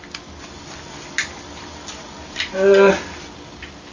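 Light clicks and taps of a die-cast model fire engine being handled and turned over in the hands, with a brief hummed voice sound about three seconds in.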